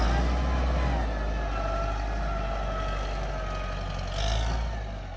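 Kubota tractor's diesel engine running under load with a wavering whine over a steady low rumble, swelling briefly about four and a half seconds in and easing off near the end.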